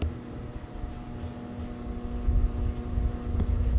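Wind buffeting the microphone as low, uneven rumbling, over a steady low hum, with two faint clicks, one just after the start and one near the end.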